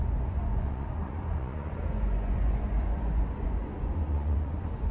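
Two people shotgunning cans of beer, gulping them down, over a steady low rumble.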